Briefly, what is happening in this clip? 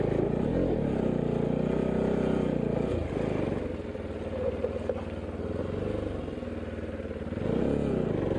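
Motorcycle engine running as it is ridden over a rocky dirt track, its revs rising and falling with the throttle.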